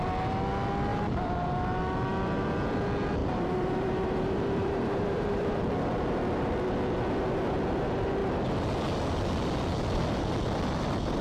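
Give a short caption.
Sportbike engine pulling hard under acceleration.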